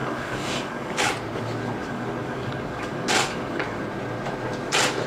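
Camera shutter firing three times, about two seconds apart, each a short sharp snap, after a brief sharper click just at the start.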